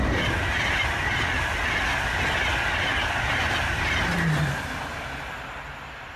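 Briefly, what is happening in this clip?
Double-deck InterCity passenger train with an electric locomotive passing at speed.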